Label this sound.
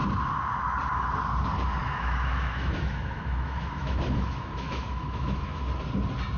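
model train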